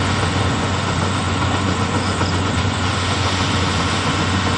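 Heavy-equipment diesel engine idling steadily: a low, even hum under a constant hiss.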